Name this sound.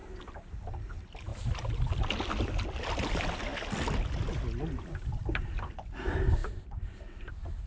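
fish splashing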